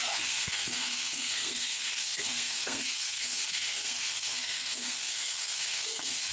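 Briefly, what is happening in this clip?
Soaked moong dal sizzling in hot mustard oil in a steel kadai.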